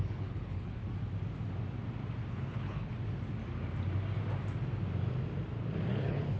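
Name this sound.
traffic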